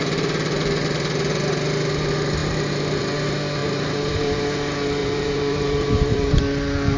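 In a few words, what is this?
RC helicopter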